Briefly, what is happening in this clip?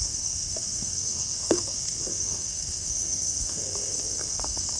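A steady high-pitched insect chorus, with a few sharp knocks and clicks from fishing tackle being handled in a small boat.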